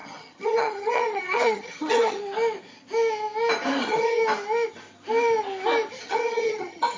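A toddler's voice in a string of short, high-pitched 'ah' calls, about three every two seconds, jolted out in time with bouncing on an inflatable Rody hopping horse.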